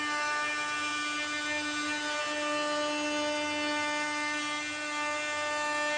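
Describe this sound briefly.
Makita handheld router running at high speed with a chamfer bit.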